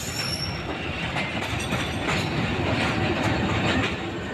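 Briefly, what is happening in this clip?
Passenger train's wheels clattering over rail joints and points as it pulls away and gains speed: an irregular run of sharp clacks over a steady rolling rumble, heard from the side of a moving coach.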